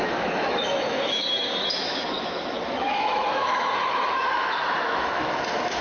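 Echoing sports-hall noise between volleyball rallies: indistinct voices over steady reverberant din, with short high squeaks from the court floor.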